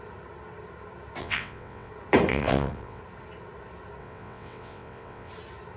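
Pool shot: a light click of the cue tip striking the cue ball, then just under a second later a louder, sharp clack of billiard balls colliding with a brief rattle. A few faint ticks follow as balls roll.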